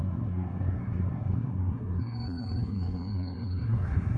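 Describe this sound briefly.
Fishing vessel's diesel engine running with a steady low drone as it comes in through the inlet.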